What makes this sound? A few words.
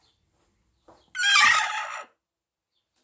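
chicken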